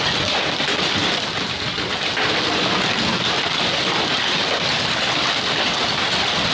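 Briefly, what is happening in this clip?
Heavy hail mixed with rain pelting stone and brick paving and splashing into a swimming pool: a dense, steady clatter of countless small hits.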